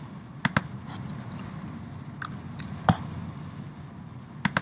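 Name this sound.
mouse and keyboard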